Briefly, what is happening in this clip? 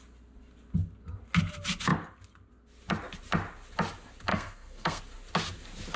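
Kitchen knife slicing apples on a cutting board, each cut ending in a sharp knock of the blade on the board.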